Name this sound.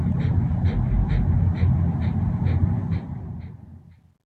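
dog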